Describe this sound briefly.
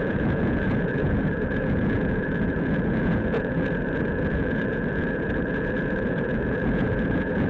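Steady, loud wind and road noise rushing over an action camera mounted low on a road racing bicycle riding at speed, with a steady high whine over it.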